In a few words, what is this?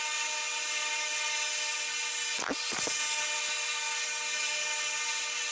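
machine hum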